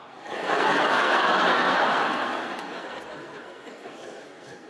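Large theatre audience laughing at a punchline, swelling about a second in and dying away over the next few seconds.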